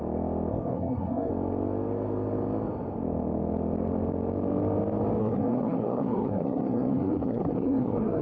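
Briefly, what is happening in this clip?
Trail motorcycle engine under way, its revs climbing again and again as the throttle is opened and dropping back between pulls.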